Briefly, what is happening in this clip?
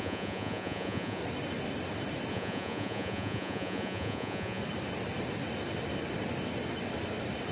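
Steady rushing roar of a swollen mountain river in flood, unbroken and even throughout.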